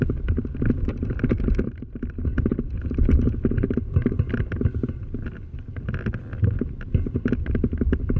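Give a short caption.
Ride noise from a vehicle-mounted camera rolling along a dirt track strewn with fallen leaves. Tyres rumble and rattle over the ground, with frequent small knocks from bumps and wind buffeting the microphone.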